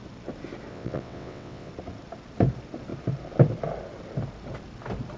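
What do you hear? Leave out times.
Handling noise from a cardboard toy box being touched and shifted on a wooden table: scattered light knocks and clicks with faint rustling.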